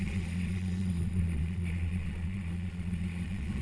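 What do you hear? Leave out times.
Inboard motorboat engine running steadily under way, heard from on board over the rush of wind and water.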